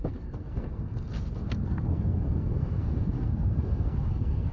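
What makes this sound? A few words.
wind noise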